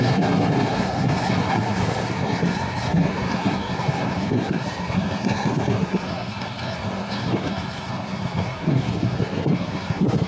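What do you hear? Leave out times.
Tractor diesel engine running under load while it pulls a rotary tiller through dry soil, with irregular knocks throughout. The sound grows fainter as the tractor moves away.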